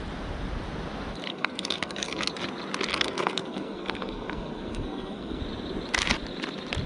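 Crinkling and crackling handling noises, in clusters about a second and a half to three and a half seconds in and again near six seconds. Underneath is a steady high-pitched drone of night insects.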